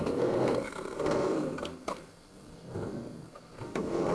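Skateboard wheels rolling on a skatepark ramp, the rumble swelling and fading about four times as the board runs up and down the transition. A few sharp clacks from the board are mixed in.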